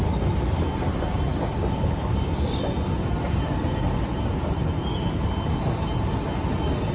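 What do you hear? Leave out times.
Escalator running under the rider, a steady low rumble with a few faint steady whines above it.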